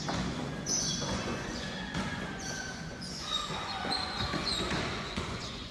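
Pickup basketball game: a basketball bouncing on a concrete court with sneakers squeaking. A few quick bounces of the ball come near the end.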